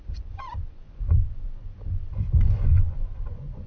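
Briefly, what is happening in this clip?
Deep bumps and knocks on a small boat's hull as a landing net is handled and dipped into the water.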